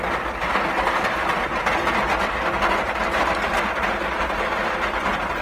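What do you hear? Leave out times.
A steady mechanical running noise, a motor with rushing air.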